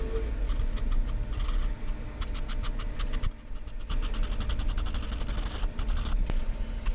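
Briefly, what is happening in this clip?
Graphite pencil and paper blending stump scratching and rubbing on sketch paper in quick, repeated strokes.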